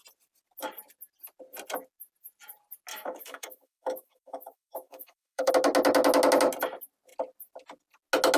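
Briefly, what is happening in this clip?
Scattered light knocks and clicks.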